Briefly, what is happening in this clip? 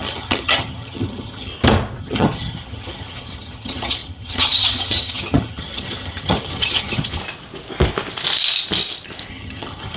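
Rummaging and handling sounds: a run of irregular clicks, knocks and rustles as things are shuffled in a closet and pulled out of a handbag.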